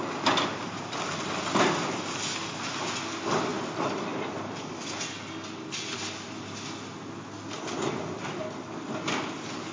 berlin - eisfabrikskelett
eisfabrik, skelett, deconstruction, TLG, monument, monumental care, veb kuehlhaeuser